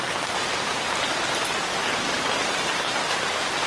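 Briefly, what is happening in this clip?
Light rain falling steadily: an even hiss with many individual drops ticking sharply through it.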